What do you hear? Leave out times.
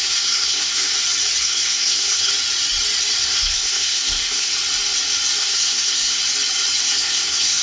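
Water running steadily, an even hiss.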